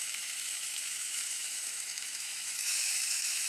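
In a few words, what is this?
sizzling meat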